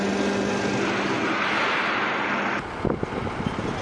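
Steady outdoor ambience: a low machine hum under a hiss of noise, cutting off suddenly about three seconds in, then fainter scattered sounds.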